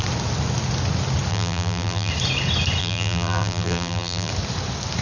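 Steady rain falling in woodland, with a small bird singing one short phrase of high notes about two seconds in and a few light clicks near the end.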